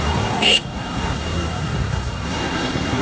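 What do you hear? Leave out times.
Motorcycle engine running under way.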